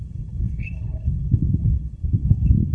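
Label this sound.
animal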